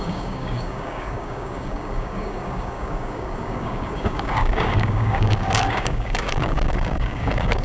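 Steady road and engine noise of a moving car. From about four and a half to seven seconds in comes a cluster of sharp bangs and crunches: a vehicle collision.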